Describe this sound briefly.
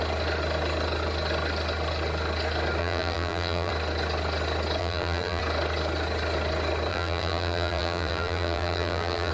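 Truck-mounted borewell drilling rig running steadily at work, its engine and machinery making a loud, unbroken mechanical din with a deep steady hum.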